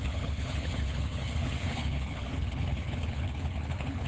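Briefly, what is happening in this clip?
Loud small-block Chevy V8 in a gasser-style Chevrolet hot rod running at low speed with a steady, heavy beat.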